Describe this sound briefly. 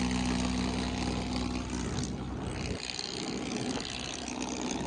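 Farmtrac 60 tractor's diesel engine running at road speed alongside a motorcycle, a steady engine hum mixed with the motorcycle's own engine and wind rushing over the microphone.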